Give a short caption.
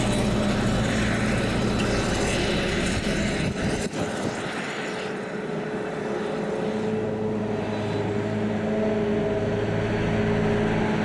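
Claas self-propelled forage harvester running under load as it chops grass silage and blows it through its spout into a trailer, a Claas tractor running alongside.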